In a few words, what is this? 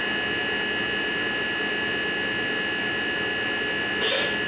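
hum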